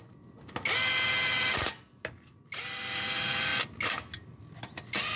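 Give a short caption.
Cordless impact wrench spinning bolts into a new balancer shaft assembly under a Toyota 2AZ-FE engine. It runs in four short spells of steady motor whine, with light clicks of the socket between them.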